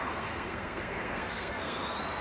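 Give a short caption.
Outdoor ambience with a songbird singing a quick run of chirps and warbled whistles.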